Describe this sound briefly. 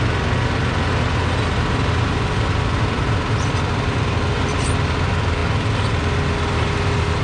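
Small utility vehicle's engine running at a steady speed while driving over concrete, a constant low drone.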